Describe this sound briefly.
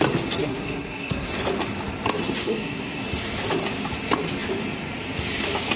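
Coffee capsule filling and sealing machine running, with a busy, irregular clatter of clicks and knocks from its moving parts.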